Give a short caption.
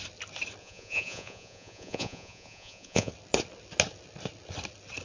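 A person chewing a mouthful of yellow rice, making soft wet mouth clicks and lip smacks at an irregular pace.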